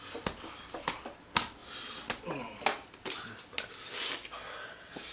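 People breathing hard through the mouth, with hissing breaths and a short falling groan about halfway through, as they suffer the burn of extremely hot pepper-coated nuts. Sharp clicks are scattered throughout.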